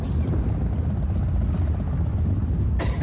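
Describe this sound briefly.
City street noise, mostly a loud, constant low rumble of road traffic and wind on the microphone.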